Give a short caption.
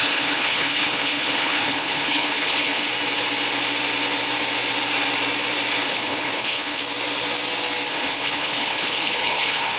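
Table saw running an 80-tooth non-ferrous carbide-tipped blade (Freud Diablo), cutting dry through a solid 6061 aluminum block. The noise is loud and steady with a lot of high hiss.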